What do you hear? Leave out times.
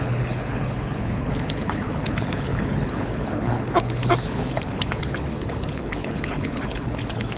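Mallard ducks quacking now and then among small splashes and clicks at the water surface, over a steady low drone.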